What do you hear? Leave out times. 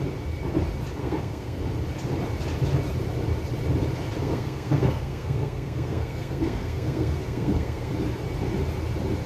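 Dadar–Madgaon Janshatabdi passenger train running, heard from aboard: a steady low rumble of wheels on the rails with scattered knocks from the track.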